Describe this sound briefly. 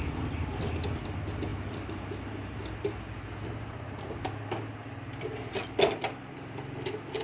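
Metal clinks and taps of a valve spring compressor being set over a valve spring on a 125 cc motorcycle cylinder head to seat the valve collets.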